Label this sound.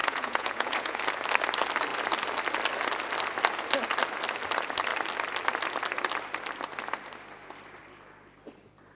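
applause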